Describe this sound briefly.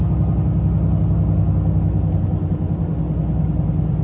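Toei city bus driving, heard from inside the passenger cabin: a steady low engine and road rumble.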